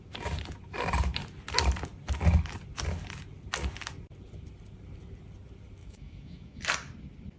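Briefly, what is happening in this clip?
Fingers pressing and patting a crumbly almond-flour and butter crust into a metal springform pan: a faint run of soft, irregular crunching pats.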